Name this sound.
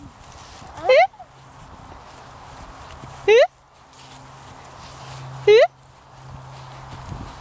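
human voice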